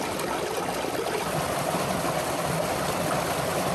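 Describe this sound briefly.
A small forest creek running over rocks in a little cascade.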